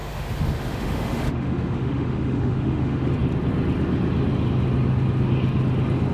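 Outdoor vehicle engine noise: a low, steady engine hum under a haze of wind and traffic noise. The hiss drops off abruptly about one and a half seconds in, and the hum then grows gradually louder.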